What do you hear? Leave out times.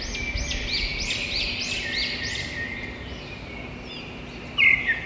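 Songbirds singing in bursts of quick chirps and trills, in several phrases, over a faint steady hum.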